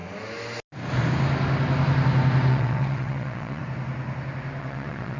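Diesel locomotive engine of an approaching Norfolk Southern train: a loud, steady low drone that begins suddenly about half a second in.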